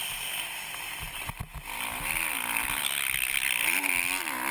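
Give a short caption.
Kawasaki KX450 four-stroke single-cylinder motocross bike engine being ridden hard, its pitch rising and falling over and over as the throttle is opened and chopped through the track's jumps and corners. A steady rush of wind hits the helmet-mounted microphone.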